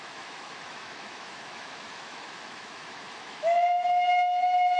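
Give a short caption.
Narrow-gauge steam locomotive's whistle blowing.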